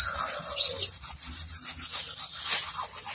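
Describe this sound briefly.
Hand file rasping against a steel wire in quick back-and-forth strokes, filing the wire for an eel hook.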